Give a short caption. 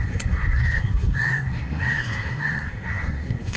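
Hilsa fish scales being scraped off against a boti blade: quick, scratchy clicks.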